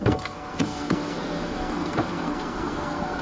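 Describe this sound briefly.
Sounds inside a car in the rain.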